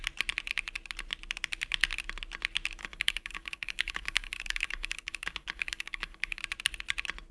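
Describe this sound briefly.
Continuous fast typing on a Bakeneko60 mechanical keyboard with EVA foam and Kinetic Labs Husky linear switches, lubed on the rails and springs.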